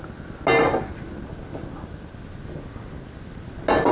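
A frying pan clanks down onto the stove about a second in, ringing briefly, followed near the end by a few quick clinks and knocks of kitchenware being handled.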